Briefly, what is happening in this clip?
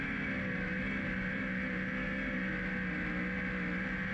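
Winged sprint car's V8 engine at full race load, heard from the onboard camera.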